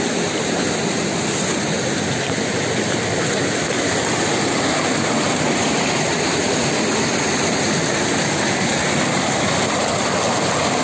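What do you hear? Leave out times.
Shallow rocky stream running and splashing over stones.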